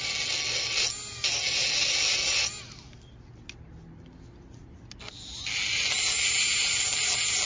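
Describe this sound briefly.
Small cordless rotary tool running at high speed against a small engine's ignition coil, a high whine with the hiss of its bit scouring rust off the coil's iron core.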